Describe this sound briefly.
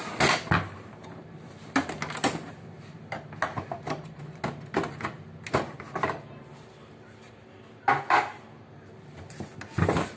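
Irregular plastic clicks, snaps and knocks from an HP LaserJet M1213 printer's casing as its side cover is unclipped and the printer is lifted and tipped over, with quieter stretches between the clusters of knocks.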